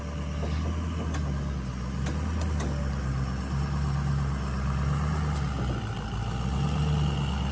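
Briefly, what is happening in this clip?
Pickup truck engine running slowly with a steady low rumble that pulses gently as the dirt-loaded truck backs up.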